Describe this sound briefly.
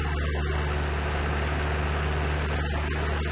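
Steady drone of a Cessna 172N's four-cylinder Lycoming engine and propeller in cruise flight, heard from inside the cockpit as a low hum over a wash of air noise.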